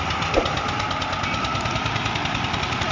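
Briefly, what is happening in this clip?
Tractor engine running steadily with a fast, even chug and a thin steady whine on top.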